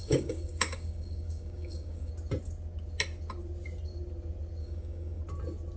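A few light knocks and clicks as a small plastic bowl and a silicone spatula tap against a stainless steel mixing bowl while shredded cheddar is scraped in. A steady low hum runs underneath.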